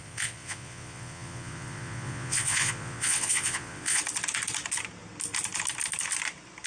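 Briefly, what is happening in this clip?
1STPLAYER STEAMPUNK mechanical keyboard with clicky white switches being typed on: each keystroke a click with the key bottoming and topping out, higher-pitched and milder than blue switches, the O-ring-damped W, A, S and D keys quieter than the rest.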